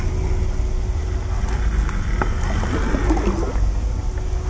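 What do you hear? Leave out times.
Small electric drive motor and gearbox of an MN99S 1/12-scale RC Land Rover Defender 90 whining in spurts, its pitch wavering with the throttle, as the truck drives through shallow water and mud, with light splashing from the tyres.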